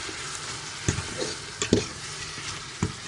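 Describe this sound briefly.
Chicken pieces, onions and chickpeas sizzling in oil in a cooking pot as they are stirred, with a steady sizzle that slowly gets quieter and several sharp scrapes and knocks of the stirring spoon against the pot.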